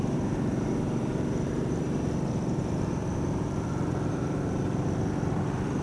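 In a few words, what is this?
rocket venting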